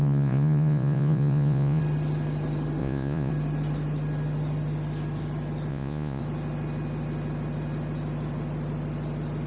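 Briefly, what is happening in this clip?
Bus diesel engine heard from inside the saloon.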